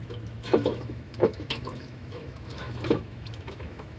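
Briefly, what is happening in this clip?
Water running from the brass tap of a metal water drum onto a whole raw chicken as it is washed by hand, with several sharp wet slaps and splashes as the bird is turned under the stream.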